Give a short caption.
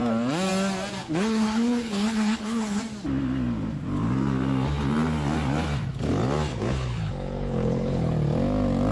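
Off-road dirt bike engines revving hard on a steep hill climb, the pitch rising and falling over and over as the riders work the throttle.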